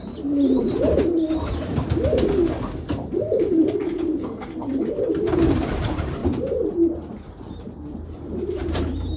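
Domestic pigeons cooing in a loft: a run of repeated low, rising-and-falling coos about once a second, growing fainter in the last few seconds. A brief rustling noise comes about five seconds in.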